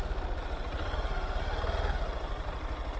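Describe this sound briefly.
Honda motorcycle engine running at low speed as the bike rolls slowly and pulls up.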